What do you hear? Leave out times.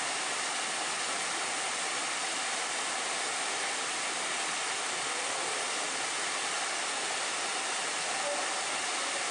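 Small tiered waterfall splashing over rocks into pools: a steady, even rush of falling water, mostly hiss with little low rumble.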